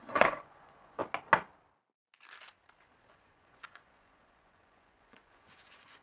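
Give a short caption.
Cordless drill triggered in a string of short bursts.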